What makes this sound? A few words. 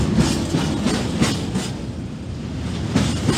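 freight train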